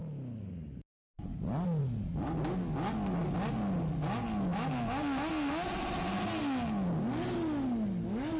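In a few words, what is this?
motorcycle exhaust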